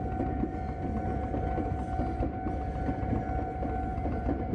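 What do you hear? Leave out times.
Level-crossing warning bell ringing steadily while a Tobu 200 series limited express electric train runs through the crossing, its wheels rumbling and clattering on the rails.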